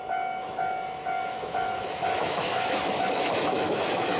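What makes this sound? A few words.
train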